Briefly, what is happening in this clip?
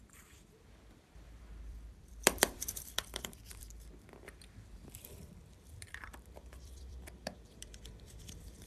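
Small plastic cosmetic cases and a lipstick tube being handled.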